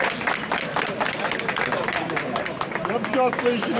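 Spectators clapping in an uneven patter of many separate claps, over crowd voices and a short call near the end.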